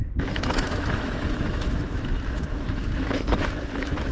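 Mountain bike being ridden fast on a dirt trail: steady rumble of tyres and wind noise on the camera microphone, with knocks and rattles from bumps. It starts abruptly about a third of a second in.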